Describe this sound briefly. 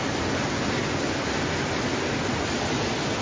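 Shallow, rocky river rushing over stones and around boulders: a steady, even rush of water.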